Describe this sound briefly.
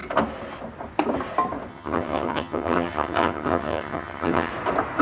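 Land Rover Discovery 3 spare-wheel winch being hand-cranked, hoisting the spare wheel on its cable, with irregular clicking and clattering from the mechanism. The winch, freshly cleaned of the dirt that had jammed it, is working again.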